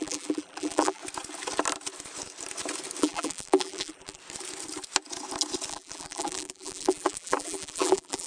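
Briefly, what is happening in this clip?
Bristles of a flat polypropylene broom crackling and rustling under gloved hands as copper wire is threaded through them in rows to straighten the bent head, a dense run of small irregular clicks over a steady low hum.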